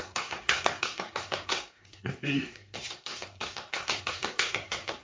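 Deck of oracle cards being shuffled by hand: a quick run of light clicks and slaps, pausing briefly about one and a half seconds in and again near the end.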